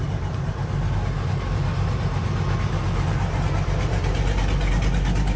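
Classic 1950s sedan's engine running with a low, steady rumble as the car rolls slowly past close by, growing louder toward the end.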